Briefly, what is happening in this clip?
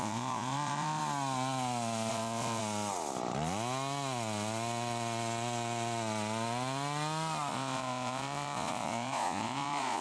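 Stihl chainsaw cutting into the base of a teak trunk.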